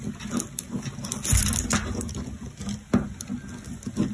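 Plastic pony beads on a beaded cuff clicking and rubbing faintly as string is pushed through them, with a few soft clicks and one louder one about one and a half seconds in.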